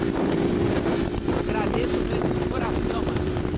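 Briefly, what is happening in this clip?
Honda motorcycle engine running at a steady cruise, its low hum holding an even pitch for long stretches, under heavy wind and road noise on the rider's microphone.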